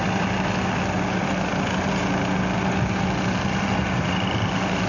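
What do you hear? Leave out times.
Farm machinery engines running steadily, the sound of tractors at work in the field.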